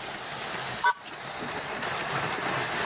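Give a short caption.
Miniature 'Northern Rock'-class 4-6-2 steam locomotive passing close by with its wagons: a steady hiss of steam and running noise that rises as it nears and eases as it draws away, with scattered light clicks.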